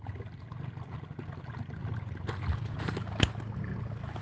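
Rustling and handling noise in grass around a landed fish and a baitcasting rod and reel, over a steady low hum, with scattered light clicks and one sharp click about three and a half seconds in.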